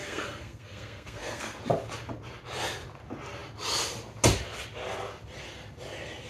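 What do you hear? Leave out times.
Heavy, gasping breaths of a man working through burpee-style push-up reps.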